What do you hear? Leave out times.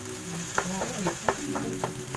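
Diced potatoes sizzling in oil in a frying pan.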